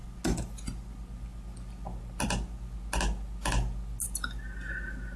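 Scattered single clicks of a computer mouse, about half a dozen, spaced irregularly with quiet room tone between them.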